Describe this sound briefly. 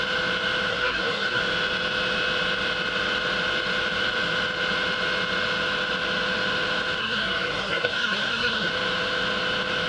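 Milling machine spindle running steadily with an end mill skimming the faces of 3/4-inch nuts clamped in the vise: an even hiss with two held tones.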